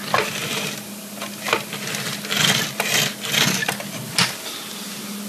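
A few sharp taps, the loudest about four seconds in, with some rustling between them over a steady low hum.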